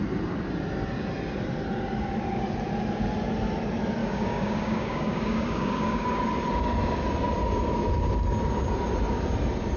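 Four JetsMunt M166 model jet turbines on a large RC Airbus A380 whining steadily while it taxis, their pitch rising slightly over the first few seconds. A low rumble runs underneath and swells briefly about eight seconds in.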